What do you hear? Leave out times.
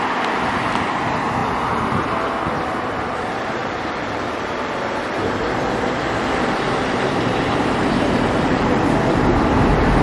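Steady road traffic: cars driving past on a wide road, tyres and engines, swelling as vehicles go by.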